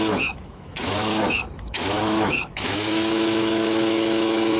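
Pressure washer spraying water in short bursts as the trigger is squeezed and released, its motor and pump whining up to speed at each start over the hiss of the spray. Three short bursts, then the trigger is held and it runs steadily from about three seconds in.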